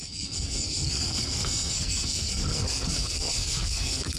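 Wind rumbling on the microphone over a steady high drone of insects, with small clicks and rustles from hands at the inflatable kayak's valve and hose, and one sharper click near the end.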